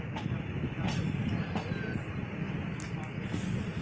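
Passenger train running, heard from on board: a steady rumble of wheels on the track with a few sharp clicks.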